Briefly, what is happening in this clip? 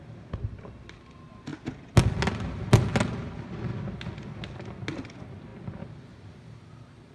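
Aerial fireworks shells bursting, a series of sharp bangs at irregular intervals, some in quick clusters, several trailing off in a long echo.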